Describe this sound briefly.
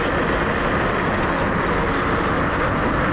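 ENGWE X24 fat-tyre electric bike riding offroad: steady wind on the microphone and tyres rolling over rough ground, with a whine that slowly rises and falls in pitch.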